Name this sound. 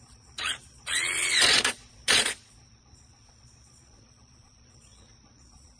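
cordless drill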